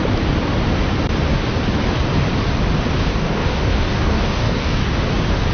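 Whitewater mountain river rushing over rocks below a waterfall: a steady, even rushing noise.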